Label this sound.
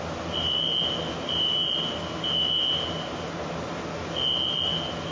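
fire alarm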